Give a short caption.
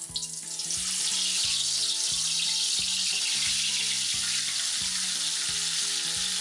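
Catfish pieces frying in hot oil in a wok.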